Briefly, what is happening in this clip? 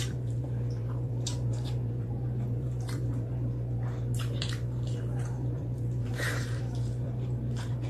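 Close-up eating sounds: crisp bites and crunching into breaded fried chicken, with chewing and wet mouth sounds in many short sharp clicks. A steady low hum runs underneath.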